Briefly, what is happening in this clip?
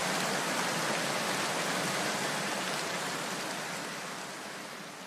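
A steady hiss like static or white noise.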